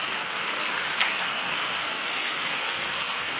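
Hailstorm: hail and heavy rain falling on the ground and nearby surfaces, a steady dense hiss and patter.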